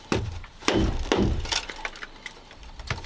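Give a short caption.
Bamboo basket weaving: thin split-bamboo strips crackling and clicking as they are worked into the weave, with repeated runs of quick sharp knocks as a knife blade beats the strips tight.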